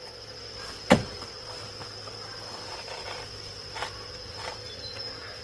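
Steady high-pitched insect chirring in the background. A single sharp knock comes about half a second in, then two faint clicks later.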